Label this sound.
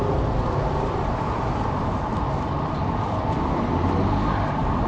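siren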